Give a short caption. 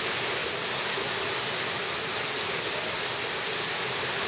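Mountain stream rushing over small cascades and boulders into a whitewater pool.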